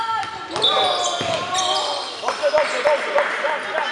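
Basketball game in a gym: a ball dribbled on the court floor, with three bounces in quick succession near the end, amid shouting voices of players and spectators, and a short high squeal about a second in.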